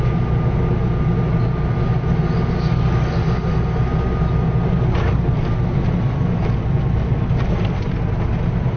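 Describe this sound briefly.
A car driving: a steady low rumble of engine and road noise.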